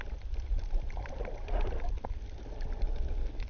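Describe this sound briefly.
Underwater sound heard through a GoPro Hero 3 Black's sealed housing: a muffled low rumble of water moving around the case, swelling now and then with the snorkeler's movements, with scattered faint clicks throughout.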